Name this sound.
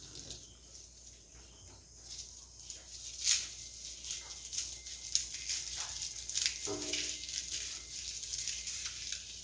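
lemongrass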